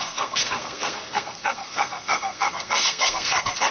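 Golden retriever panting close to the microphone, in quick, even breaths of about three or four a second.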